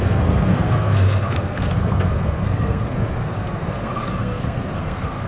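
Unladen timber truck driving away on a snowy road, its diesel engine rumble fading as it goes, with a few faint clicks about a second in.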